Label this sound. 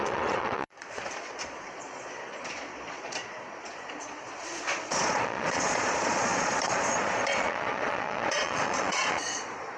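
mixer grinder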